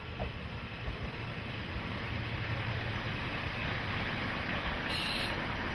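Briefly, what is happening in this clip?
KiHa 40 diesel railcar approaching and running into the platform.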